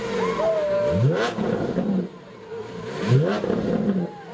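Lamborghini Centenario Roadster's 6.5-litre V12 revved in about three short throttle blips just after a cold start. Each rev rises sharply and falls back, and the engine drops to a lower idle between them.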